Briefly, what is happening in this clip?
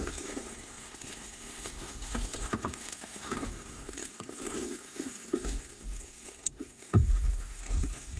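Mountain bike rolling along a dirt track: a steady crunch and patter of tyres on grit.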